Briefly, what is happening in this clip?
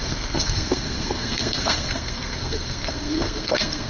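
Nearly three-week-old black Labrador puppies wrestling and mouthing each other on carpet: scattered small clicks, scuffles and mouthing noises, with a couple of brief puppy grunts.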